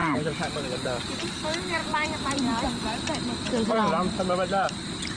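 People talking in short bursts, over a thin, steady, high-pitched drone of night insects.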